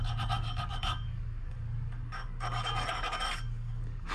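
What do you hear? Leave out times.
A small hand file rasping back and forth over brass brazed onto a cast-iron gear's teeth, in repeated runs of quick strokes with brief pauses and a ringing metallic tone. The file catching on the cast iron is the sign that enough brass has been taken out.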